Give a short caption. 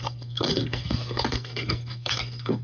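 Thick cardboard punchboard sheets of a board game being lifted, shuffled and handled: irregular scrapes, rustles and sharp cardboard taps and snaps.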